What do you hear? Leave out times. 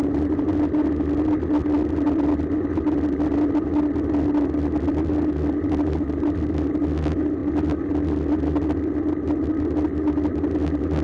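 Loud, steady wind and road rumble on a bicycle-mounted rear camera's microphone as the bicycle rides along, with a constant hum running through it.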